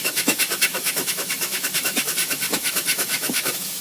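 Pencil-top eraser scrubbing quickly back and forth on paper in a steady run of even strokes that stops just before the end. It is working at a heavily pressed pencil line, which is very difficult to rub out.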